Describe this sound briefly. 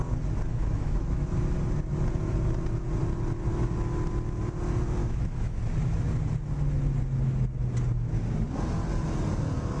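Car engine heard from inside the cabin while lapping a race track, its note climbing through the revs and dropping several times with gear changes and lifts, over steady road and wind noise.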